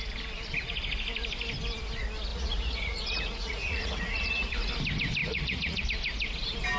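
Small birds chirping and singing, with two fast trills, over a low steady hum. Bell-like ringing tones begin just before the end.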